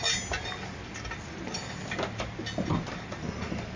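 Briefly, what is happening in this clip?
Light clicks and a sharp ringing clink of machined aluminium chassis panels and hardware being handled and fitted together by hand.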